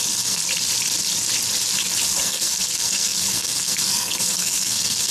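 Water running steadily from a newly installed kitchen faucet, splashing over a hand held in the stream and into a stainless steel sink.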